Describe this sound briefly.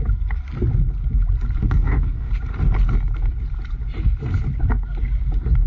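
River water rippling and lapping against a stand-up paddleboard drifting into the stony shallows, over a steady, loud low rumble on the microphone.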